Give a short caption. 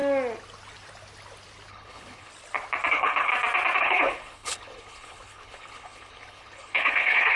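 Tokay gecko calling.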